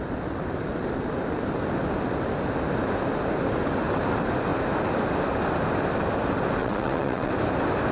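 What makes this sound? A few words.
wind noise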